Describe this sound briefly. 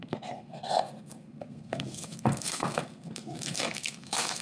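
Clear plastic shrink wrap being torn and peeled off a cardboard box by hand.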